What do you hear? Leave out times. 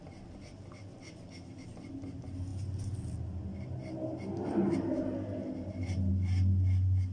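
Pencil scratching on paper in short, repeated strokes.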